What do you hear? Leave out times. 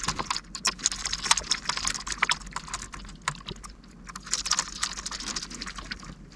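Small clicks, taps and scrapes of hands working on an opened radio-control transmitter's plastic case and parts, with a small screwdriver turning screws.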